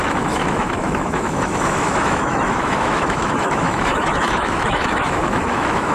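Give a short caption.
Steady wind rushing over the microphone of a camera on a moving motorcycle.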